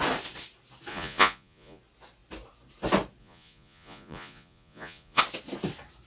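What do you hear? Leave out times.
Handling noises: scattered soft knocks and rustles of objects being moved about, with a few louder thumps spread through.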